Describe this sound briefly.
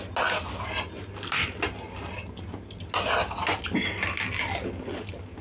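Close-miked eating of pani puri: crisp, hollow puri shells crackling and crunching as they are bitten and chewed, with wet chewing between bites. Scattered sharp clicks and taps run through it.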